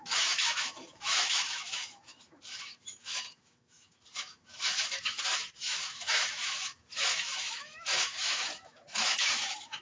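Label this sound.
trampoline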